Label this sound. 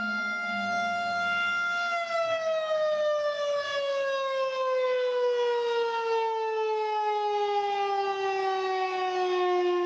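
warning siren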